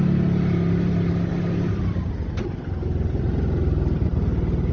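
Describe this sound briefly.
A vehicle engine running as it travels.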